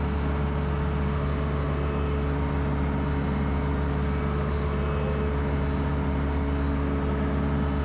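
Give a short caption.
Skid steer engine running steadily, heard from inside its cab.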